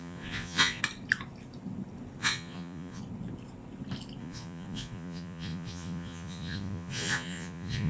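Close-miked chewing of food with a spoon, with a few scattered sharp clicks from the mouth and spoon, a cluster about half a second in and another near the end.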